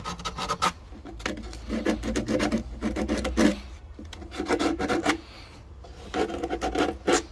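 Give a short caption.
Hand sanding a pine board with a folded square of abrasive paper: short spells of scratchy rubbing strokes.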